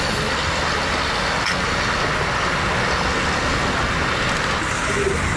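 Steady road traffic noise from tanker trucks and cars running on the road ahead, with one short click about one and a half seconds in.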